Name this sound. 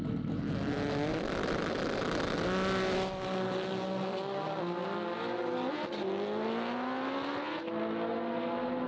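race car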